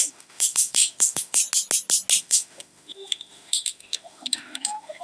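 Fast, even clicking at about six clicks a second as the pinion drive of a Mahindra Bolero starter motor is turned with pliers on its armature shaft. It stops about two and a half seconds in, leaving a few scattered clicks of metal parts being handled.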